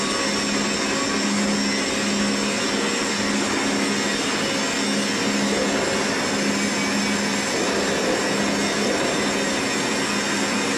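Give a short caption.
CNC roll turning lathe cutting grooves into a metal roll: a loud, steady grinding hiss of the tool in the cut.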